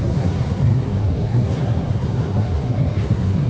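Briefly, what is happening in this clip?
Freight train of enclosed autorack cars rolling past, a steady low rumble of wheels on rail.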